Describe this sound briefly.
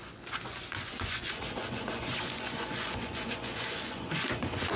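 Hands rubbing and pressing a cardstock panel down onto a paper page.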